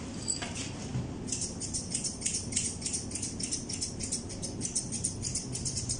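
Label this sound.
scissors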